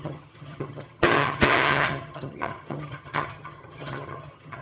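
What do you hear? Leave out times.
Hollow plastic knocking and clattering as the sections of a Tower Garden aeroponic tower are tapped and worked into place by hand: a string of sharp knocks.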